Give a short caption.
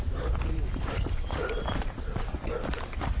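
Footsteps of people walking down a dry dirt trail: a run of irregular crunching steps, with a low rumble underneath.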